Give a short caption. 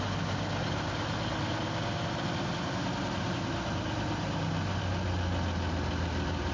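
Engine of a six-wheeled army wrecker truck running steadily at low revs as the truck drives slowly and turns.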